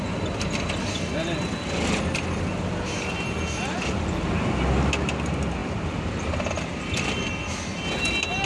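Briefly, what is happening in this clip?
Busy, crowded street traffic: engines running and vehicle horns honking again and again.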